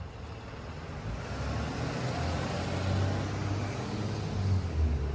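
A car passing by, its road noise growing to its loudest about two and a half to four and a half seconds in, over a steady low rumble of wind on the microphone.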